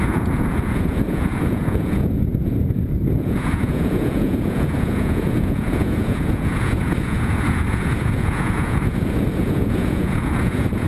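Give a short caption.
Motorcycle riding along a dirt track, heard as steady heavy wind buffeting on the camera's microphone over the running engine.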